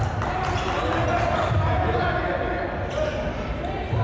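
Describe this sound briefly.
Basketball being dribbled on a hardwood gym floor, a run of low thumps, under players' and spectators' voices echoing in a large gym.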